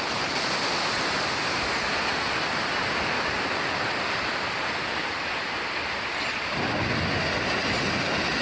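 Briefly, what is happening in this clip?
Sea surf breaking and washing over the shallows.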